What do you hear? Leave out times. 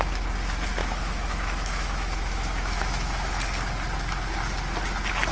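Mitsubishi Pajero SUV moving slowly over a muddy, rutted dirt trail: a steady low engine drone with tyres crunching over dirt and stones and a few sharp ticks.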